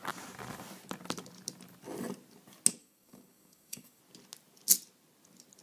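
Hard plastic parts of a Transformers MechTech Voyager Megatron action figure being handled and snapped into place, with scraping and rattling and two sharp clicks, about three and five seconds in.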